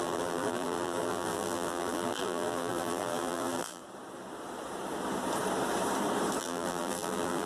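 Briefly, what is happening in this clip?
Steady rushing background noise with a few faint clicks.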